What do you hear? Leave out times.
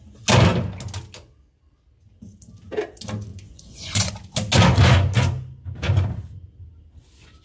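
Clear plastic fridge drawers and shelves being slid and handled: knocks, thunks and scraping rattles that come in several bursts with short quiet gaps between them.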